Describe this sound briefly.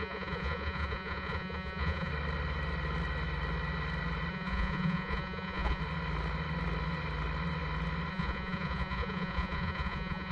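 A 1983 Honda GL1100 Gold Wing's flat-four engine running at a steady road speed, with wind and tyre noise from a handlebar-mounted camera.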